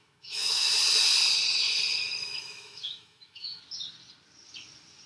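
A long breathy hiss, high in pitch, that fades out over about two and a half seconds, followed by a few faint, short bird chirps.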